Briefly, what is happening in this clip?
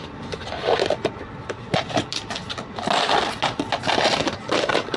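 Dishes and utensils being handled.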